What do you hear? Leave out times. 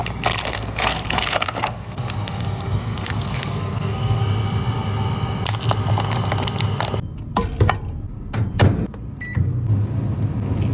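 Plastic and paper food packaging crinkling and rustling as an instant tteokbokki cup is unwrapped and its lid and sauce packet are handled, in two stretches, over a steady low hum.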